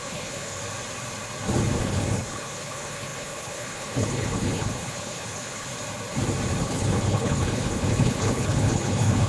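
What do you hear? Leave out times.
Several sharp clicks and knocks.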